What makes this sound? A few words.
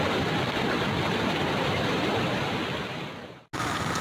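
river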